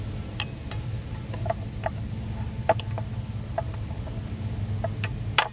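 Sharp metal clicks and ticks of a screwdriver prying at the return springs of motorcycle drum brake shoes, a dozen or so scattered at irregular intervals, the loudest about five seconds in. A steady low hum runs underneath.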